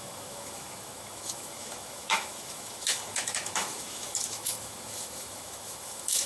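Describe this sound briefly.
Light metal-on-metal clicks and taps from the valve train of an International Harvester 354 four-cylinder gas engine as a gloved hand checks rocker-arm play for valve clearance.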